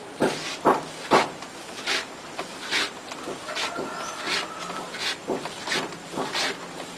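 Hands working wet clay on a potter's turntable: a run of short slaps and pats on the clay, irregularly about one to two a second.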